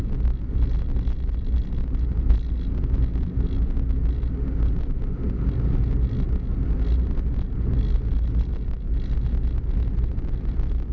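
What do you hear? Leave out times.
Car driving at steady speed, heard from inside the cabin: an even, low rumble of engine and tyre noise on asphalt.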